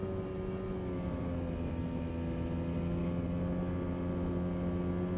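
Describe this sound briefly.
Electric motor and propeller of a radio-controlled Korda Dethermalizer model plane running in flight, heard from a camera mounted on the airframe.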